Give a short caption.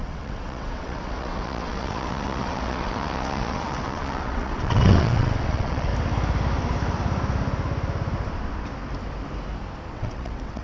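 Honda PCX 125 scooter's single-cylinder engine idling while stopped.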